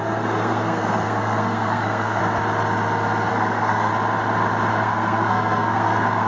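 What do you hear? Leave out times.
2004 John Deere 250 Series II skid steer loader's diesel engine running steadily while the machine drives and turns on gravel.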